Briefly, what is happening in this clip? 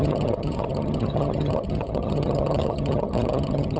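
Four-cylinder engine of a WWII-style military jeep running steadily while the jeep drives slowly, heard close up from the hood.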